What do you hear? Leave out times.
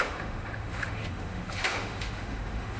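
Water splashing and lapping around a small homemade RC boat as it motors across a swimming pool, over a low steady noise.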